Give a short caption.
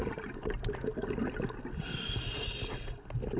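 Underwater sound of a scuba diver's breathing through a regulator: a continuous low bubbling rumble of exhaled bubbles.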